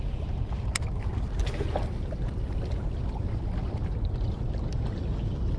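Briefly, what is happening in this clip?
A steady low rumble, with a few sharp clicks from a fishing reel being handled and cranked.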